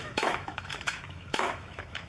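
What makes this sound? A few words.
knocks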